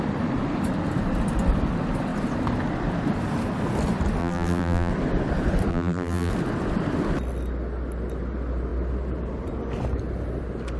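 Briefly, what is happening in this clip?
Footsteps and brushing through dry grass and over loose stones, with scattered crackles and ticks over a steady rushing noise.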